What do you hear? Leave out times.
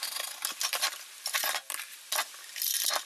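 Screwdrivers turning small screws in a metal radio chassis: irregular clicks, scrapes and metallic clinks of blade, screws and parts being handled.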